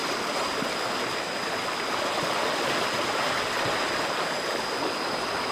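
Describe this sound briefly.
Muddy rainwater runoff rushing steadily down a narrow ditch and pouring into a mesh fishing net set across the current.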